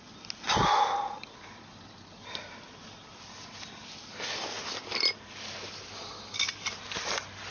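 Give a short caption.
Hand tools being handled at a helical earth anchor.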